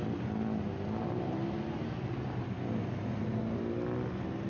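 Car engines running in street traffic, their pitch rising and falling as vehicles pull away.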